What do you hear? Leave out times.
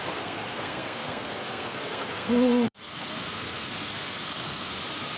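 Waterfall and rocky stream rushing steadily.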